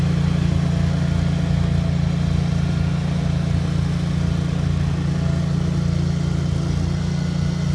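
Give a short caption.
Cub Cadet garden tractor's engine running steadily under load, driving a front-mounted snow thrower as it blows snow. It grows gradually fainter as the tractor moves away.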